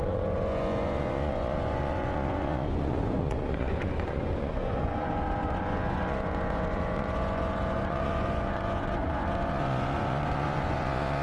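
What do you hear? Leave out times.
Yamaha R1 inline-four sport bike engine heard onboard while riding canyon curves, its pitch climbing and falling as the throttle is opened and rolled off, with several sudden drops in pitch, over a constant rush of wind noise.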